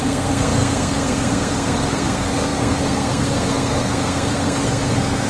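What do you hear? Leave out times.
A machine running steadily: a constant low hum over a loud, even noise that cuts in and out abruptly.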